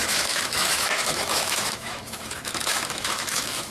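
Inflated latex 260 twisting balloons rubbing and squeaking against each other as they are handled and twisted, a dense crackly rubbing that eases briefly about two seconds in.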